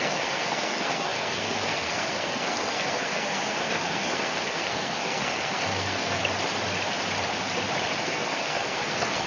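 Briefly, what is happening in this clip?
Fast-flowing river rushing steadily, an even unbroken wash of water noise.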